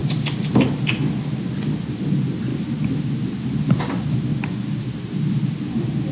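Low rumbling room noise with a few scattered light clicks and taps, as a stylus writes on an interactive whiteboard.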